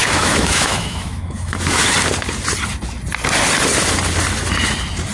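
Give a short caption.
Stiff striped awning fabric rustling and crinkling as it is bunched and handled, in about five loud swells.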